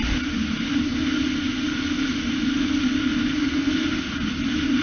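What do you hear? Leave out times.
Small open motorboat running at speed: a steady engine hum over the rush of wind and water.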